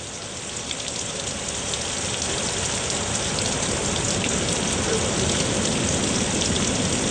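Steady rain falling, with water dripping off the edge of a thatched roof in scattered small ticks; the sound fades in over the first few seconds.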